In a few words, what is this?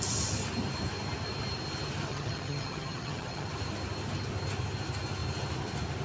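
train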